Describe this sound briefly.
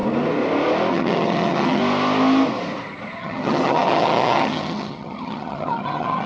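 A pickup-based fire drill team truck's engine running hard down the track.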